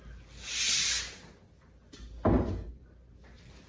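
Pottery being handled on a wooden workbench: a short rustling hiss, then one sharp knock about two and a half seconds in, as a piece is set down.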